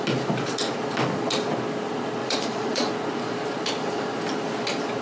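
Irregular, sharp clicks of a stylus tapping on an iPad's glass screen as letters are handwritten, over a faint steady hum.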